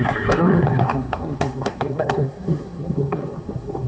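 A horse whinnying once, the call rising and then falling away over about the first second, followed by a few sharp knocks.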